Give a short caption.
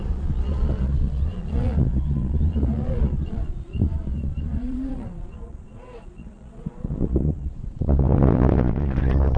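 Pilot RC 60-inch Laser aerobatic RC plane's motor and propeller, its tone wavering up and down in pitch through the aerobatics, over heavy wind rumble on the microphone.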